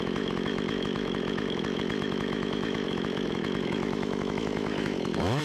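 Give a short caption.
Stihl MS 193 two-stroke chainsaw revved up and down in three quick blips.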